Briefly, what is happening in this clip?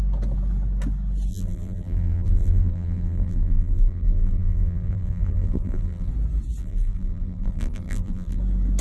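1989 Toyota MR2 supercharged's 4A-GZE four-cylinder running through a Fujitsubo aftermarket exhaust, heard from inside the cabin. It idles steadily.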